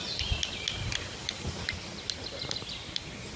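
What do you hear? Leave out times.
A nut tapped against a concrete curb.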